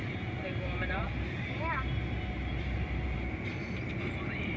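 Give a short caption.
A vehicle's heater fan blowing steadily through the dashboard vents over the low rumble of the idling engine.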